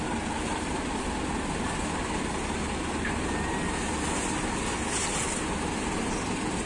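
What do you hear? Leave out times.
Steady rumble of a truck driving off a ferry across the steel loading ramp.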